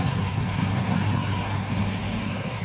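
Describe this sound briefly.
Steady low mechanical hum with scattered light knocks of wooden utensils against a steel wok as noodles are tossed.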